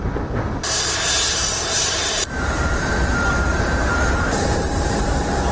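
Jet airliner engines running as the plane lands and taxis: a steady engine noise with a faint thin whine over it. The sound jumps abruptly a few times, about half a second in and again later.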